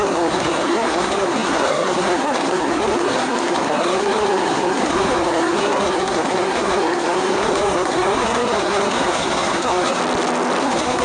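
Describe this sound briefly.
Skater powerboat's MegaSquirt-controlled engine running under way.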